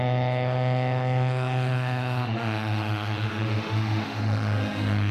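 Engine of a racing sidecar outfit running on the track. It makes a steady drone that drops in pitch about two and a half seconds in, then holds at the lower note.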